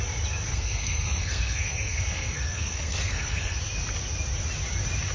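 Outdoor ambience dominated by a steady high-pitched insect drone, over a constant low rumble, with a few faint short bird chirps.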